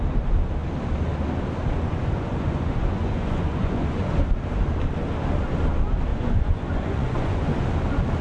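Wind buffeting the microphone over the rush and splash of water, as from a boat moving on open water: a loud, steady noise with a heavy low rumble.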